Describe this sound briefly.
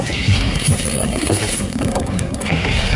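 Water lapping and splashing against a fishing boat's hull in a light wind, with a low steady hum and a few small clicks of rod-and-reel handling.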